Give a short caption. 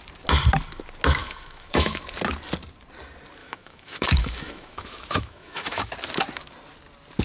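Machete chopping into a dead tree trunk.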